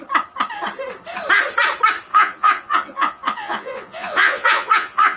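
A woman and a girl laughing hard together in a long run of quick ha-ha pulses, about four a second.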